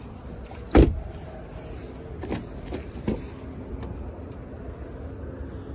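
A car door shutting with one heavy thump about half a second in, followed by two lighter knocks or clicks, probably from the rear door latch and handle, over a low steady background rumble.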